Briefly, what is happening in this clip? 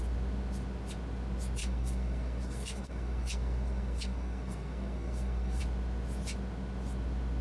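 Scissors snipping through hair: about a dozen short, crisp snips at uneven intervals. Under them runs a steady low hum.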